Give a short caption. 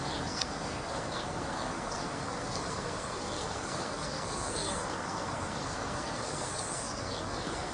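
Cicadas calling in the background: a faint, dense run of short high chirps, with a few brief higher-pitched buzzes now and then.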